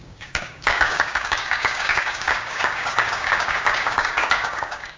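Audience applauding: a few scattered claps, then many hands clapping together from about half a second in, cut off abruptly near the end.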